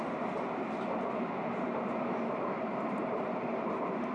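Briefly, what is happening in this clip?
An Edinburgh tram (CAF Urbos 3) running along its line, heard from inside the passenger cabin: a steady rolling rumble of wheels on rail.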